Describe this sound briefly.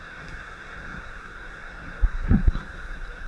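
Water sloshing and lapping around a paddled sea kayak inside a sea cave.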